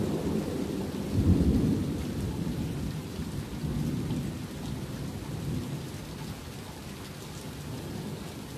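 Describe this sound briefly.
Steady rain falling in a thunderstorm, with thunder rumbling low underneath.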